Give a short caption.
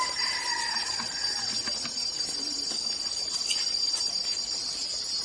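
Steady high-pitched drone of insects.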